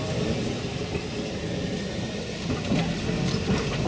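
A vintage wooden electric interurban car rolling slowly along yard track, a low steady rumble with a few short knocks in the second half.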